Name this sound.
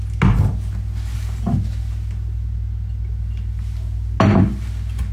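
pepper mill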